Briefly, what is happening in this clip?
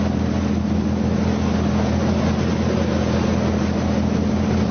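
Engine of a motorboat carrying the camera, running steadily with a constant low hum, over a rushing noise of water and air.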